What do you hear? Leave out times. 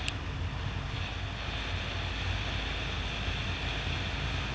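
Wind buffeting the microphone of a moving motorbike.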